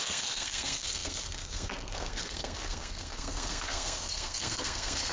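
Frosted Flakes cereal poured from its box into a bowl: many small dry clicks as the flakes patter into the bowl, with crinkling from the packaging.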